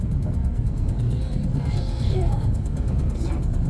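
Passenger train running, heard from inside a sleeping compartment: the wheels on the rails make a steady low rumble, with one sharper knock near the end.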